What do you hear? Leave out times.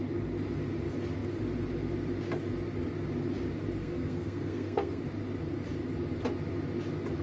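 A steady low mechanical hum.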